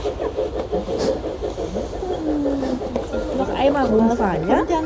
Wonderful Model Trains in an Urban Garden
This front garden model train setup is stunning complete with station, different types of DB locomotives plus all the accompanying sounds. It attracts a small, but admiring, crowd of adults and children alike.
13 November 2011, ~16:00